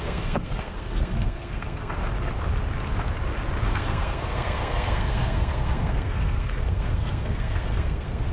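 Wind rushing over the microphone of a camera carried at speed on a fast ski run, a steady low buffeting, with the skis running over packed, groomed snow beneath it.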